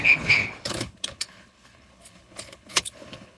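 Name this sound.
car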